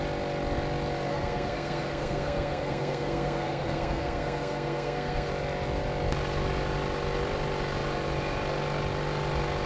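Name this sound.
boat engine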